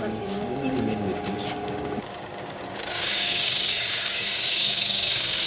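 Tourmaline crystal being ground against a water-fed lapidary grinding wheel: a loud, hissing scrape with a steady high whine, starting about two and a half seconds in and cutting off abruptly at the end. Voices are heard before it.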